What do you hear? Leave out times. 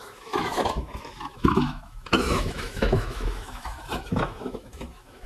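Packaging of a large boxed makeup set being handled and unwrapped: irregular rustling and crinkling with scattered knocks.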